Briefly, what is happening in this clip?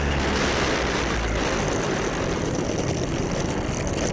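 ParkZone T-28D RC plane's E-flite Power 10 brushless electric motor and propeller whining with a steady pitch and wind rush, heard from the plane itself.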